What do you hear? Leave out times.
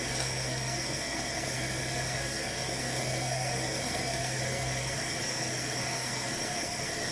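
Steady hiss of a gas burner under a pan of hot frying oil.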